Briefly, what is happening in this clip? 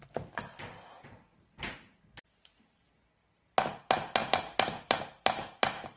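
A metal fork mashing avocado in a bowl: rapid taps and scrapes of the fork against the bowl.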